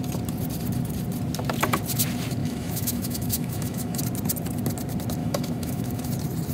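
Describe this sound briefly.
Paintbrush loaded with wet liquid tempera paint stroking back and forth across paper: a faint, continuous scratching swish, with a few light clicks, over a steady room hum.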